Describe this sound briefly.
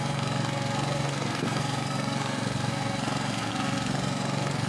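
Kohler 25 hp gas engine running steadily, driving a small feed mixer that is turning a load of hay.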